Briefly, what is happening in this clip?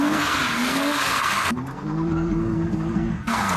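BMW E36 M3 straight-six revving hard through a burnout and drift, with the tyres squealing and skidding on pavement.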